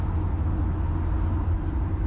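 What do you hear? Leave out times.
Volkswagen Vanagon van driving on a paved mountain highway: a steady low rumble of engine, tyres and wind noise.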